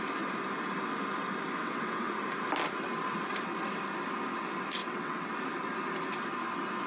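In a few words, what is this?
welder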